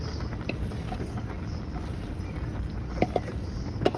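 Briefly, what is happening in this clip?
Steady hiss and rumble of a stovetop pan cooking as sliced cabbage, carrots and snow peas are added over the noodles.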